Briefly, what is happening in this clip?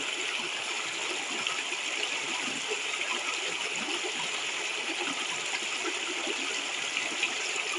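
Shallow river water rushing steadily over a low rocky ledge in a small cascade, splashing and gurgling.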